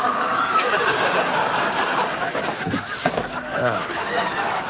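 Sitcom studio audience laughing, one long steady wave of laughter.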